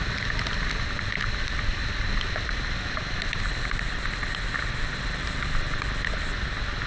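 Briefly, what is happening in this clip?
Rain drops ticking irregularly against a vehicle-mounted camera, over a steady hiss and low rumble of wind and tyres on a wet road while riding in the rain.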